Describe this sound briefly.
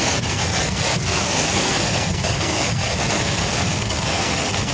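Overflow from a full reservoir pouring down a concrete dam spillway and churning into white water: a loud, steady rush.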